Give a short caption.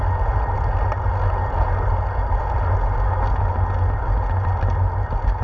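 Steady low wind rumble on a handlebar-mounted GoPro while riding a bicycle, with tyre hiss on a concrete path.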